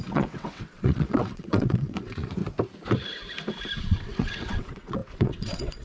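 Irregular knocks and thuds of a paddle and gear against the hull of a small paddled boat.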